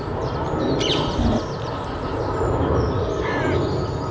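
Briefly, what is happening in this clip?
Outdoor ambience: small birds singing and chirping over a steady background rush, with a faint constant tone.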